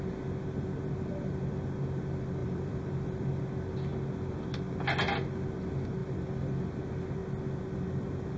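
Steady low hum, with a brief rustle about five seconds in as small wired parts are handled.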